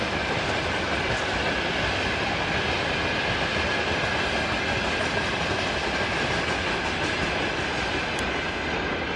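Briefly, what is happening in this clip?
Freight train tank wagons rolling past on the rails: a steady rumble and rattle of wheels and wagons with a clickety-clack, over a thin steady high-pitched ring.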